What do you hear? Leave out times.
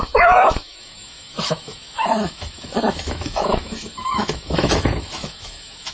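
Staffordshire bull terrier crying on its first night: a few loud, drawn-out wailing whines.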